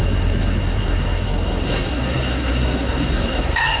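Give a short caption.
Trane XV variable-speed outdoor unit running close by: a steady low hum from the compressor and condenser fan, with a few light clicks. The system is running overcharged while refrigerant is pulled out of it.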